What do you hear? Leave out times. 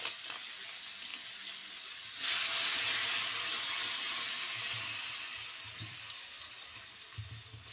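Potato, pumpkin and chickpeas sizzling in a hot metal kadai while being stirred.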